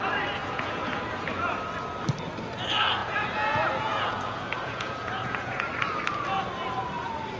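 Distant, indistinct voices of players and spectators calling out across an open soccer stadium during play. Near the end, a long faint tone slides down in pitch.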